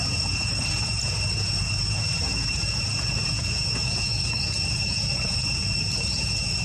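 Steady insect drone, a constant high-pitched whine held at one pitch without a break, over a low background rumble.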